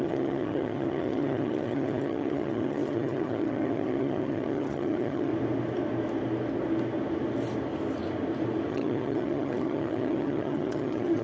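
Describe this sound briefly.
Steady low hum and hiss of background noise, with a few faint scattered clicks.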